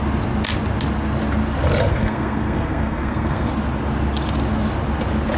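A few light clicks and taps of a rubber gasket being handled and fitted into the inspection opening of a Harley-Davidson Sportster's chrome primary cover, two sharp ones just under a second in and fainter ones near the end, over a steady low hum.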